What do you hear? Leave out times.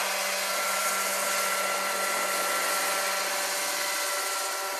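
Vario SA-341/342 Gazelle electric scale model helicopter in flight.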